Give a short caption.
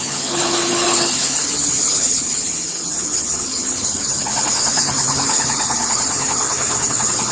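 Electric horizontal band sawmill running, its band blade sawing through a log: a steady motor hum under a hiss.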